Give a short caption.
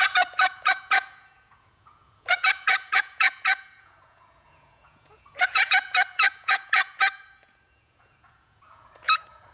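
Wild turkey calling loudly.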